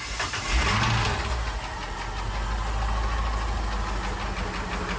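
MerCruiser 8.1 Horizon big-block V8 marine engine cranking, catching about a second in with a flare of revs, then idling rough with a rattle and a miss. The rattle and miss are the sign of the #1 piston damaged by detonation.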